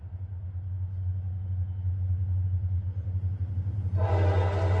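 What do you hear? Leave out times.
CSX freight train's diesel locomotive approaching with a steady low rumble that grows louder.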